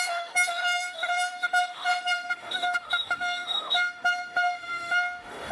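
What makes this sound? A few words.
horn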